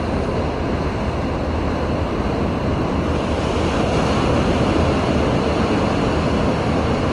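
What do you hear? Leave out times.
Ocean surf: a continuous rush of breaking waves and whitewater, swelling slightly a couple of times.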